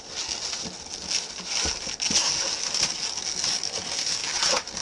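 Latex modelling balloons being twisted and wrapped around one another, rubbing latex on latex: a dense, irregular rustle with scattered clicks and squeaks.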